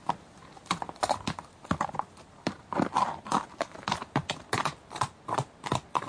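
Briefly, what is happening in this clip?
Hoofbeats of a single horse at a walk, approaching.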